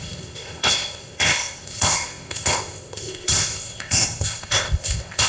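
Repeated sharp knocks on something hard, about one or two a second, each with a short ring, starting about half a second in.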